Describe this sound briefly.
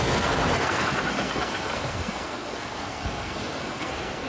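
Ocean surf washing into the shallows.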